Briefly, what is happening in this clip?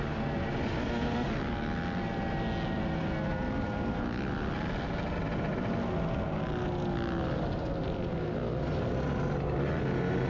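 Several dirt bike and quad ATV engines running together, revving, their pitches rising and falling against one another. Underneath is a steady rush of noise.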